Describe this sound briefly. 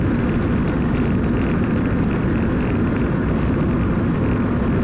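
Steady drone of a car driving along a highway: engine and tyre noise at cruising speed.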